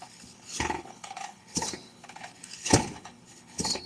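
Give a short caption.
Light metallic clinks and taps of a chainsaw engine's parts and hand tools being handled on a workbench.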